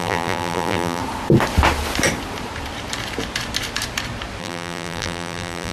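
Sharp clicks and knocks of small rifle parts and tools being handled on a workbench while sling mounts are taken off an air rifle. The loudest knock comes about a second in, with a few more close after it, then lighter scattered clicks around the middle.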